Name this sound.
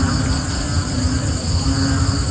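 frog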